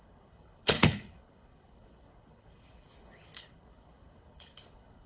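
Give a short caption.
A 64-inch recurve bow is shot.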